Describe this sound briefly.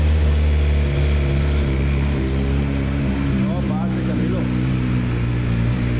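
BMW M1000 RR's 999 cc inline four-cylinder engine idling steadily, its tone even, with no revving.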